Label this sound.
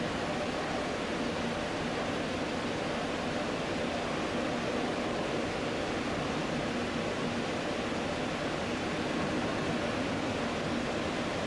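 jet engine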